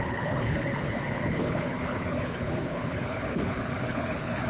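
Moving train heard from inside the carriage: steady running noise with a thin high whine held throughout, and a couple of sharp clacks from the wheels on the rails, about one and a half seconds in and again past three seconds.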